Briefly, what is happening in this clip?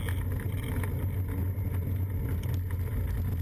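Steady low rumble of wind buffeting and road vibration picked up by a seat-post-mounted GoPro in its housing on a bicycle riding through city traffic.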